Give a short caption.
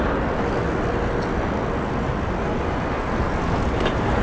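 City street traffic: cars and other motor vehicles running and passing over steady road noise.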